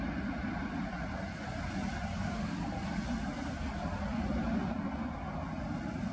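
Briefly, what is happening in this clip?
Jet engines of an Airbus A330 airliner running steadily near the runway, with wind buffeting the microphone as a deep gusting rumble.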